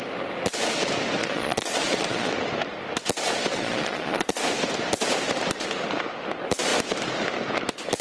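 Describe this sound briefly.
Lesli Thunder Kong 'Brutus' fireworks battery (consumer cake) firing shot after shot, its breaking shells bursting in the air.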